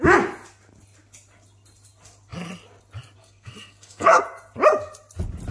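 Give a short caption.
Greyhound barking for attention.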